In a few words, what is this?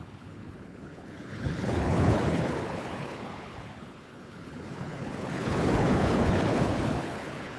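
ocean waves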